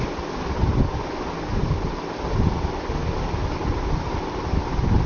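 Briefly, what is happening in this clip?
Wind noise buffeting the microphone: a low, uneven rumble that swells and falls in gusts.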